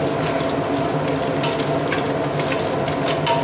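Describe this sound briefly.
A spatula stirring and scraping thick onion-and-curd masala around a stainless steel pressure cooker, with about three light knocks against the pot, two of them ringing briefly, over a steady low hum.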